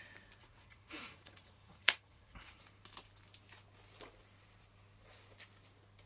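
Cellophane shrink-wrap being torn and peeled off a steelbook case: scattered crinkles and rips, with one sharp snap about two seconds in.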